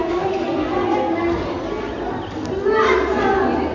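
Speech: a young child speaking into a microphone over a PA, with other children's voices around.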